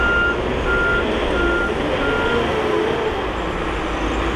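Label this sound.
bulldozer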